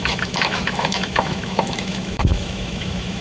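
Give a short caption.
Small clicks and ticks of fingers handling plastic and metal parts of a kitchen faucet cartridge while working a small gasket loose.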